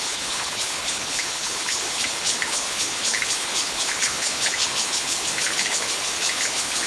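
Cicada calling: a fast, evenly pulsed high-pitched buzz that swells over the first few seconds and eases off near the end. Scattered short chirps sound alongside it.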